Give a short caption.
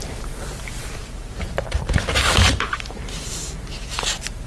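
Cardboard and paper packaging handled close to a microphone.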